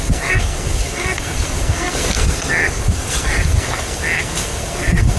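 Waterfowl giving short nasal calls over and over, about one every three-quarters of a second, with a few low thumps near the start and again near the end.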